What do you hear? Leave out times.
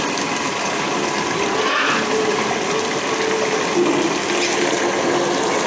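Water being poured steadily into a plastic container.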